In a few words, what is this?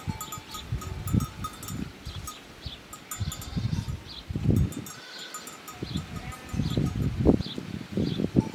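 animal bell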